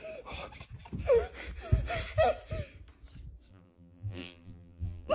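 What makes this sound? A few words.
laughter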